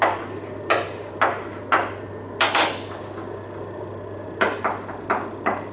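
Chalk tapping on a blackboard in handwriting strokes: a string of sharp clicks with a pause in the middle and a quicker run of clicks near the end, over a steady low hum.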